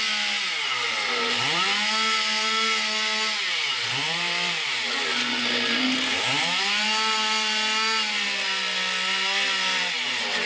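Petrol chainsaw being revved up and down repeatedly: each time the engine climbs to a high, steady whine, holds for one to four seconds, then drops back to idle. The longest hold comes in the middle.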